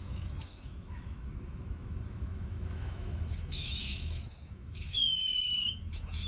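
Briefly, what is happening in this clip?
Orange-headed thrush singing: loud whistled phrases that slide up and down in pitch.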